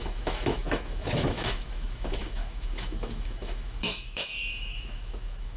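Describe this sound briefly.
Eggs being cracked on the rim of a stainless steel mixing bowl: scattered small knocks.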